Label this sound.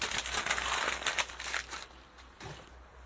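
paper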